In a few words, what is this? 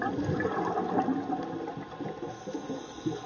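scuba regulator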